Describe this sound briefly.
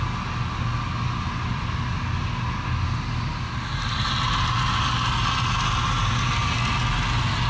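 HO scale model trains running on the layout.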